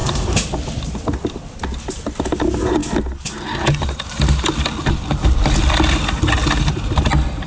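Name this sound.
airsoft gun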